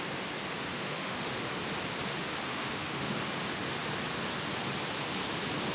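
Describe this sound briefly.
Heavy rain pouring down: a steady, even hiss that slowly grows a little louder.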